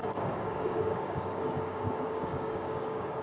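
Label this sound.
computer mouse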